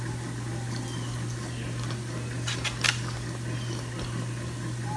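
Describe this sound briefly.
A steady low hum fills the room throughout.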